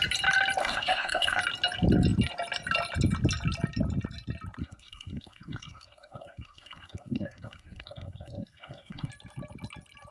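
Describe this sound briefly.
Water trickling from a plastic bottle through a screw-on filter into a stainless steel cup.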